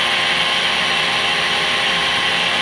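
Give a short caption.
Lissajous curve maker running with a steady mechanical whir and hum over a hiss.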